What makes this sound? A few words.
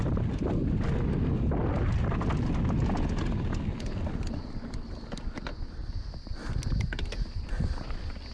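wind noise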